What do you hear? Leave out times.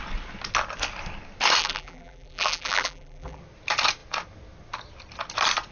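Small die-cast toy cars and a plastic toy car track being handled, with clicks and clatter from the track's launcher.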